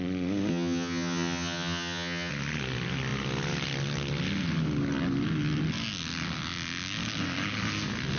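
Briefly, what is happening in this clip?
Motocross bikes, among them a 2022 Kawasaki KX450 four-stroke single, revving hard and backing off as they ride the track, the engine pitch climbing and dropping again and again.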